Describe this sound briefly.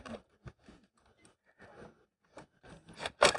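Rattan weapons clashing and striking armour in armoured combat.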